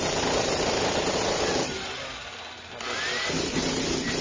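Electric jackhammer running with rapid hammering. It dies away about two seconds in and starts again a second later as the trigger is worked. This is its final test after a switch fault, cured by tapping the stuck switch.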